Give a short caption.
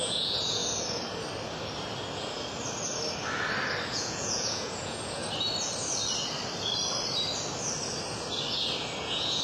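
Birds chirping on and off over a steady background hiss.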